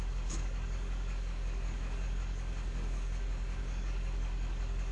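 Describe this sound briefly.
Ford F-350 pickup's engine running with a steady low drone and no change in pitch.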